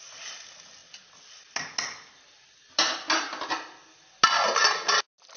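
Metal spoon knocking and scraping against a metal cooking pot of watery masala: a few light knocks in the first two seconds, a longer scrape around the middle, and a loud clatter near the end that cuts off abruptly.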